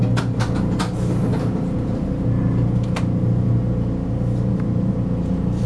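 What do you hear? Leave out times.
Vienna U-Bahn metro train heard from aboard, with a steady motor hum and running noise as it moves along the platform at Kaisermühlen-VIC station.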